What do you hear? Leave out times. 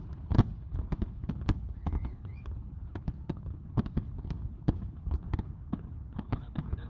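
Fireworks display: many rapid, irregular bangs and crackles from aerial shells over a low rumble.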